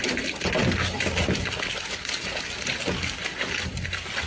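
A man eating watermelon face-first: many quick, wet crunches and slurps as he bites into the flesh.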